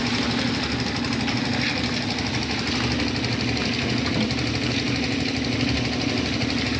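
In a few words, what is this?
machinery engine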